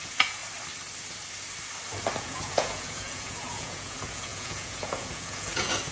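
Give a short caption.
Saltfish fritter batter frying in a pan with a steady sizzle.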